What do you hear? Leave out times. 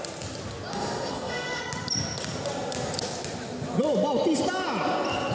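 Basketball game on a hardwood gym floor: a ball being dribbled and bounced, sneakers squeaking, and players calling out to one another, all echoing in a large hall.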